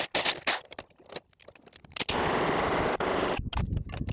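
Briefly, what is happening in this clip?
Handheld power drill running in two spells.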